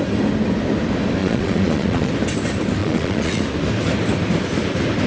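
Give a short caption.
Freight cars of a CSX mixed freight train, covered hoppers and tank cars, rolling past close by: a steady noise of steel wheels running on the rails.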